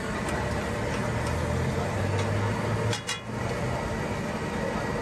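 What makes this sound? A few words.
metal utensils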